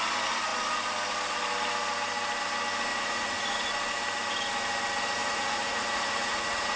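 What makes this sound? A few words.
milling machine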